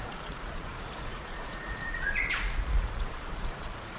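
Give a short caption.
Shallow mountain river running steadily over a stony, gravel bed.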